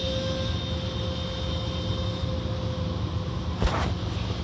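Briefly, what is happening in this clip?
Automatic tunnel car wash heard from inside the car: a steady rumble of the wash machinery and water, with a steady whine that comes and goes.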